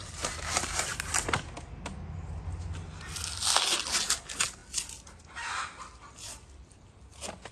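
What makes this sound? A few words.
meat membrane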